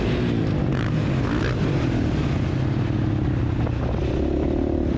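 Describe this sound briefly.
Dirt bike engine under riding load, its pitch rising and falling again and again with the throttle and gear changes.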